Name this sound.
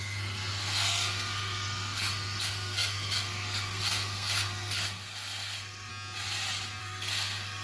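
electric shaver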